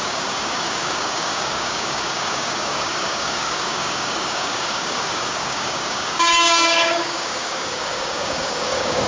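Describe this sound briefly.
Heavy rain falling steadily.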